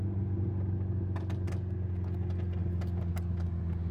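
Tuned Audi S3's turbocharged four-cylinder engine running steadily at cruise, heard as a constant low drone inside the cabin. A run of sharp clicks comes through in the middle.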